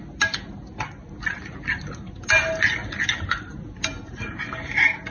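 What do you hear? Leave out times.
Metal spoon stirring a thick yogurt marinade in a glass bowl: irregular clinks and scrapes against the glass.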